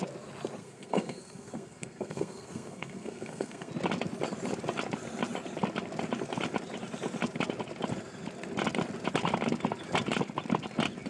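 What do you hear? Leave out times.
Mountain bike rattling and clattering over bumpy grass and dirt, picked up by a phone in a waterproof case on a handlebar mount.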